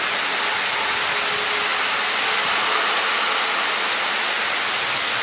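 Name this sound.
rain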